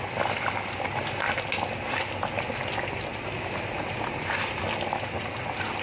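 Chicken and potato curry simmering in a pan with a faint steady bubbling, while a spatula stirs it and knocks lightly against the pan a few times.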